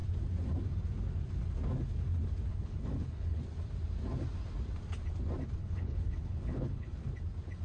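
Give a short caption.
Toyota Calya driving, heard from inside the cabin.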